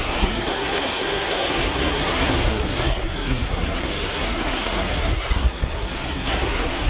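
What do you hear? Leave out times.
Small surf washing onto a beach, with wind buffeting the microphone in a steady low rumble.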